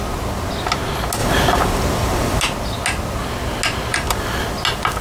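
Torque wrench tightening the air filter backing plate screws to spec: about a dozen sharp, separate clicks at uneven intervals.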